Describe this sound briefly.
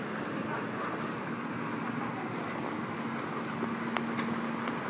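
Street traffic on a flooded, wet road: a steady hiss of vehicles passing.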